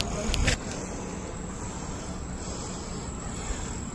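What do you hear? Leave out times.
Insects shrilling in one steady high-pitched note.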